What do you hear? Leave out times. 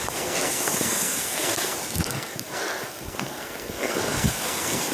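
Skis turning through deep powder snow.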